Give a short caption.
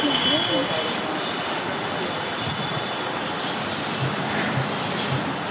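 Indistinct murmur of distant voices over a steady background hum.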